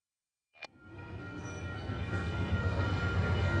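Low rumble of an approaching Amtrak train, growing steadily louder, after a short click about a second in.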